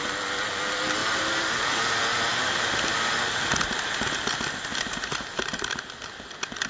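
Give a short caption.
Honda CR250 single-cylinder two-stroke dirt bike engine revving up and down as it is ridden.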